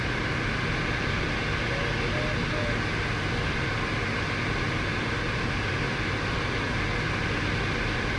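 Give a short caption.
Steady rush of airflow over a sailplane's canopy in flight, heard inside the closed cockpit.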